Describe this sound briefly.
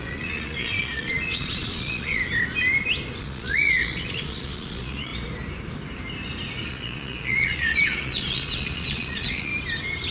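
Small birds chirping and singing together, a dense mix of short calls and whistles.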